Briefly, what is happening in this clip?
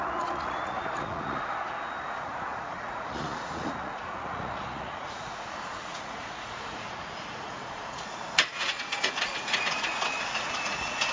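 The Ilyushin Il-14T's Shvetsov ASh-82T radial engine being cranked for its first start, the propeller turning slowly without the engine catching.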